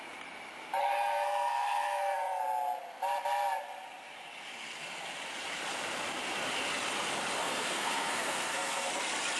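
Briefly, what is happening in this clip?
A long whistle blast of several steady tones.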